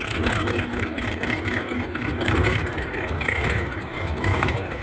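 YaMZ-238 V8 diesel engine running steadily, with a dense low pulsing beat.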